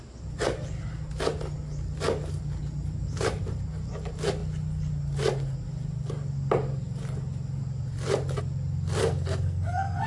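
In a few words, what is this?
chopping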